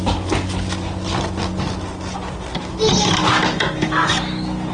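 Serrated bread knife sawing through a brown loaf, a short rasping stroke every fraction of a second, over a steady low hum. About three seconds in, a young child's voice cuts in.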